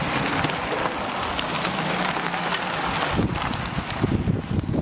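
Bicycle tyres crunching and hissing over loose gravel as riders pass close by, a dense grainy rush with small stone clicks. From about three and a half seconds in, gusts of wind buffet the microphone.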